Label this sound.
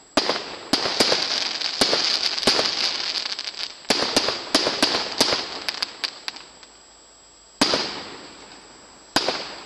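fireworks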